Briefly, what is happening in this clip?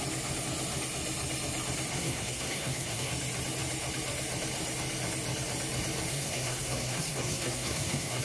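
HighTex 71008R heavy-duty automatic rope bar-tacking sewing machine running a programmed stitch cycle to sew two ropes together, a steady hiss over a low motor hum.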